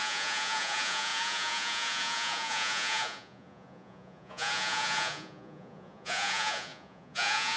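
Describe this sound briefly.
The small electric motors of a toy remote-control wall-climber tank whir in many short bursts as it is driven start-stop. Each burst carries a whine that rises as the motors spin up and drops as they stop.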